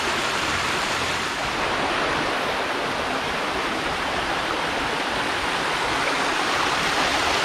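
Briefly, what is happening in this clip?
Shallow stream running over pebbles and rocks below a small waterfall.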